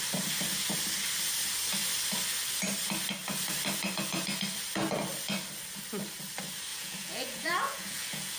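Steel spatula scraping and tapping on an iron tawa as a masala is stirred and fried in butter, over a steady sizzle. From about two and a half seconds in, the scrapes and taps come quick and sharp for a few seconds, then ease off.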